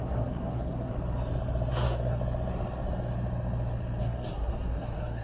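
Vehicle engine running steadily, with one brief sharp noise a little before halfway.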